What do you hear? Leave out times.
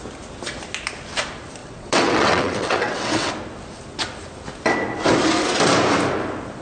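Steel tooling of an Accu-Turn brake lathe clanking and scraping as the cutter is changed by hand, with the lathe not running.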